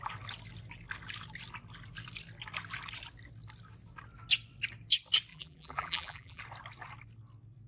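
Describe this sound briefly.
Water splashing and dripping in a plastic bathtub as a baby monkey is washed by hand, with water poured over it and running off its fur back into the tub. A few sharp clicks or knocks stand out.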